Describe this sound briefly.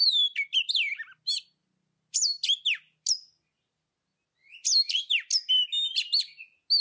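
Oriental magpie-robin (kacer) singing.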